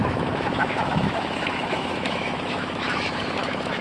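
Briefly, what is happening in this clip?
A flock of Khaki Campbell ducks quacking.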